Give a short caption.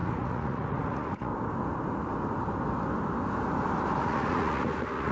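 A car driving, with steady engine and tyre noise.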